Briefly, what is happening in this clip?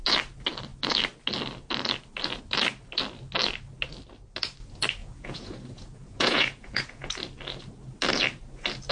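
Irregular close-up taps and scratches, some in quick clusters, of fingers handling and tapping a bottle of tinted serum foundation near the microphone.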